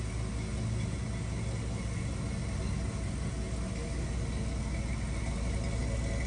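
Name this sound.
truck engine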